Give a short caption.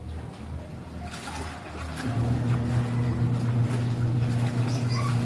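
Laundry being washed by hand in a basin: water sloshing and wet cloth being worked.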